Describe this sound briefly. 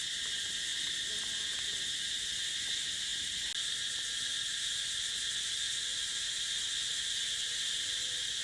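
Steady chorus of insects in the forest: a constant, high-pitched buzz that does not let up.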